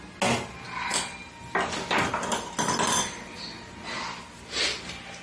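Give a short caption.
Knocks and clinks of a ceramic coffee cup and small barista tools being handled on the counter.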